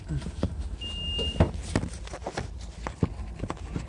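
Parts being fitted back in place by hand: a run of irregular clicks and knocks, with one short high beep about a second in, over a low steady rumble.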